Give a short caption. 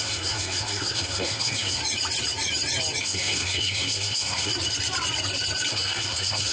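Wire whisk beating a liquid chocolate milk and egg custard in a stainless steel saucepan, its wires scraping and clinking against the pan in quick, steady strokes.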